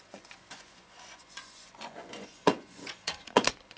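Handling noise from an aluminium laptop stand and a laptop being moved about by hand: a short rubbing, then a run of sharp clicks and knocks, the loudest about two and a half and three and a half seconds in.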